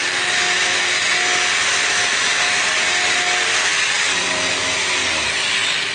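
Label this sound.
sander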